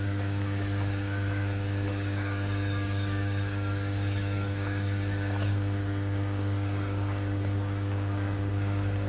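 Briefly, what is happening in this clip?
Loud, steady electrical mains hum with a stack of overtones from a faulty microphone, drowning out faint eating sounds and a few small clicks.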